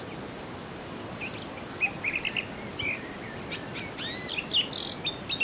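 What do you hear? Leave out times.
Small birds chirping and singing: rapid rattling trills and short, high sweeping notes, with a few brief pauses.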